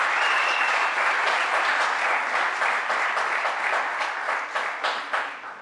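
Audience applauding: a dense, steady patter of many hands clapping that dies away near the end.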